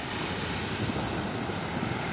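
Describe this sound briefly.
Ocean surf breaking and washing up a sandy shore.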